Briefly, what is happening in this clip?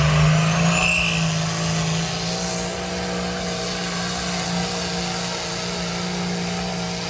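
John Deere 4320 pulling tractor's diesel engine at full power on a tractor-pull run.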